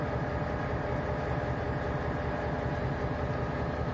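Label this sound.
diesel locomotive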